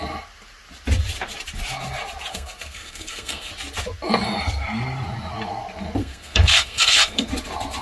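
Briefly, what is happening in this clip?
A paintbrush spreading thinned water-based glue across leather: soft, irregular scratchy brushing strokes.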